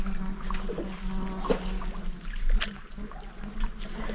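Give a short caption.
Scattered small splashes and sharp clicks as a hooked peacock bass thrashes at the surface beside a boat, over a faint steady low hum.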